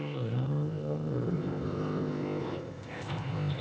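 A vehicle's engine accelerating, its note rising steadily for about three seconds, then falling back briefly near the end.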